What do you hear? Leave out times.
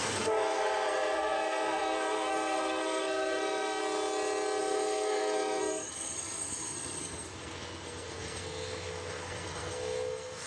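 Diesel freight locomotives sounding their multi-note air horns in about four long blasts. Between the blasts come the rumble and wheel clatter of passing freight trains.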